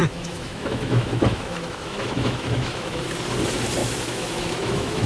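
Water and pre-soak solution spraying onto a car's roof and windshield in an automatic tunnel car wash, heard from inside the cabin, with a steady low rumble and a few short knocks.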